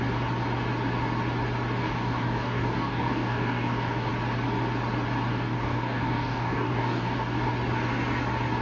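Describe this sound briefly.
Steady, unchanging mechanical hum with a low drone and a fainter higher tone over a soft hiss.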